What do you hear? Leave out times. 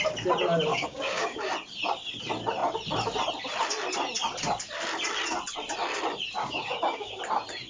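Chickens clucking in a pen: many short, overlapping clucks and squawks throughout.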